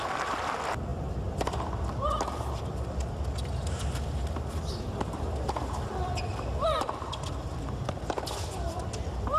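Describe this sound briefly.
Tennis court sound from a broadcast: repeated sharp pops of racket strikes on the ball.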